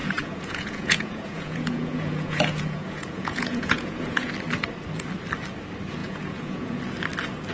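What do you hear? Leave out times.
Crunchy foam-bead slime being pressed and kneaded by hand: an irregular stream of small crunching pops and crackles as the beads are squeezed, with a few sharper clicks.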